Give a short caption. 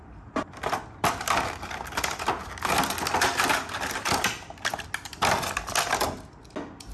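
Plastic toy packaging and Hot Wheels track pieces handled during an unboxing.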